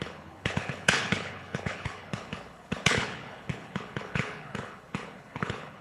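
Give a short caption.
Fireworks display.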